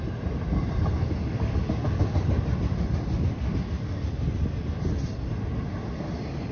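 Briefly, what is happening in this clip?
Double-stack intermodal freight cars rolling past: a steady, loud rumble of steel wheels on the rails with rhythmic clickety-clack and a few brief high-pitched wheel squeals.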